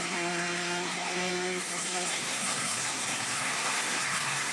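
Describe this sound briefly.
Large vertical band saw running and cutting sonokeling (Indian rosewood) into boards.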